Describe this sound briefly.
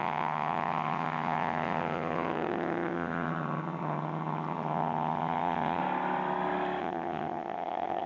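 Radio-controlled model airplane's engine making low passes overhead.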